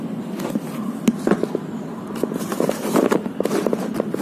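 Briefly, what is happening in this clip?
Irregular clicks, knocks and rustling of objects being handled on a newspaper-covered table.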